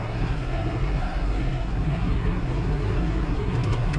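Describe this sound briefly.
Farm tractor's diesel engine running steadily at an unchanging speed, a deep even drone.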